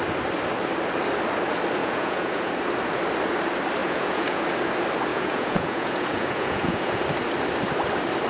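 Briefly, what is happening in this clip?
Steady rushing of river water and wind past a boat under way.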